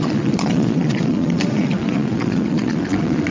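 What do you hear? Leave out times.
A dog licking and chewing a piece of raw pork skin on concrete, with scattered small wet clicks and smacks, over a steady low hum.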